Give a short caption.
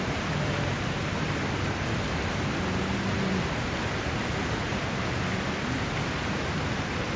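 Rows of fountain jets spraying into a lake: a steady, even rush of falling water.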